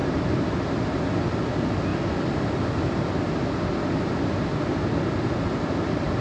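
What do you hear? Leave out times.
Steady rushing of creek water pouring into a deep canyon pool, an even noise without breaks.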